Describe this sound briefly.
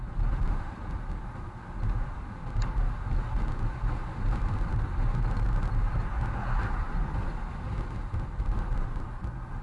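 Car interior road noise while cruising at about 48 km/h: a steady low rumble of tyres and engine with an even hiss on top.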